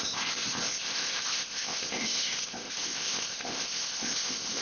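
Chopped onion, crushed garlic and grated ginger sizzling in hot oil in a stainless steel kadai, stirred with a wooden spatula in repeated strokes that scrape across the pan.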